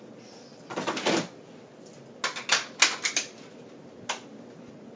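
Sharp plastic clicks and clatter of a Nerf Elite dart blaster being worked by hand while it is stuck: a short group about a second in, a quicker run of clicks a little later, and one last click near the end.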